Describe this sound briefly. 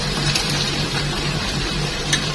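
Beaten eggs frying on low heat in a pan under a round of baladi bread: a low, steady sizzle. A few small clicks.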